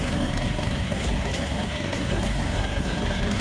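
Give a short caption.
Tracked rice combine harvester's engine idling steadily, an even low drone.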